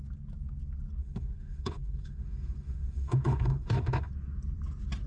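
Plastic clips of a truck's dashboard trim tray snapping and clicking as the tray is pried loose with a plastic trim tool: scattered sharp clicks, with a quick cluster and the loudest snap about three and a half seconds in. A steady low hum runs underneath.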